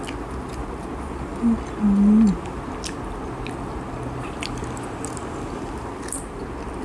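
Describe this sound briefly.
Close-up biting and chewing of a crispy fried banana spring roll (popia pisang), with scattered small crunchy clicks.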